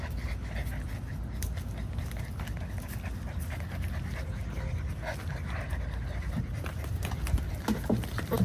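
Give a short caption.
Young white retriever puppies panting as they play.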